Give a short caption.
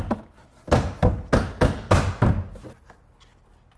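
Hands thumping a MINI Cooper's plastic interior door trim panel to seat its clips in the door.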